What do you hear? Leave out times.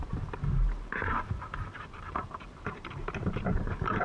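Irregular underwater clicks, taps and crackles picked up by a camera in a crab trap.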